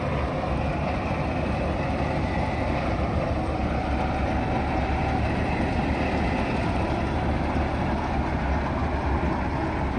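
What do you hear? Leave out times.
Standard combine harvester running while harvesting rice, its engine and threshing machinery making a loud, steady drone.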